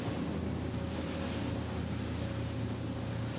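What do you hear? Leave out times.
Motorboat running at speed over choppy sea: a steady engine drone under the rush and splash of water, with wind buffeting the microphone.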